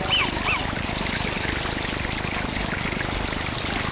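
Stream water running steadily, with a few short chirping bird calls that rise and fall in pitch in the first second.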